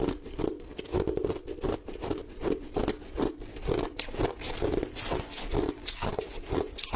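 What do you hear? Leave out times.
Crushed clear ice crunched between the teeth in rapid, continuous crackling bites, close to a clip-on microphone.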